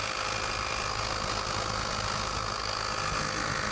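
Weiti cordless portable tire inflator's small electric compressor running steadily while it pumps up a motorcycle rear tire.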